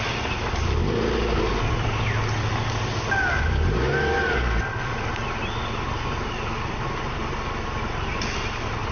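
A motor vehicle's engine running, swelling twice into a low rumble and then dropping back suddenly about four and a half seconds in.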